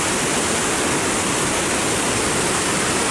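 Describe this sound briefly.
Steady rushing outdoor noise of mountain running water mixed with wind.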